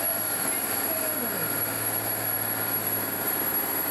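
Diesel engine of an old long-nose semi truck running flat out under heavy load as it drags a truck-pulling sled, its front wheels lifted off the track. A loud, steady, dense engine noise.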